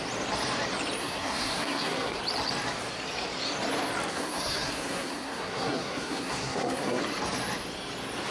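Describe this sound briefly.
Several 1/10-scale electric RC touring cars racing on a carpet track: a steady wash of motor and drivetrain noise with high whines that rise and fall as the cars accelerate and brake, and a couple of sharp knocks.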